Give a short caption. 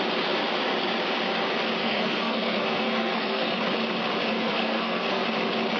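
Atlastar SH500 electric pizza dough sheeter running, its motor and rollers giving a steady mechanical hum with a low tone as a dough ball passes through the rollers and is flattened.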